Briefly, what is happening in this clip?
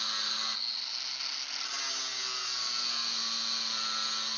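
Angle grinder with an abrasive cut-off disc cutting through the steel shell of a refrigerator compressor. A steady high whine over gritty cutting noise, its tone changing briefly several times as the disc's grip on the metal varies.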